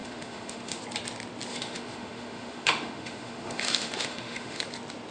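Scissors cutting the plastic wrapper of a block of processed cheese, and the wrapper crinkling as it is peeled off, with scattered small clicks; a sharp click about two and a half seconds in, and a denser crinkle about three and a half seconds in.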